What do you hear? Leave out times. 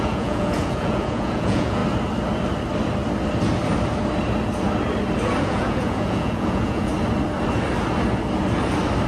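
Factory machinery running steadily: a continuous loud rumble with a faint steady hum and a few faint clanks.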